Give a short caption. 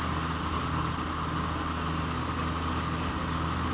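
Twin piston engines of an Aero Commander L-26B in cruise flight, heard from inside the cockpit as a steady low drone with airflow hiss over it.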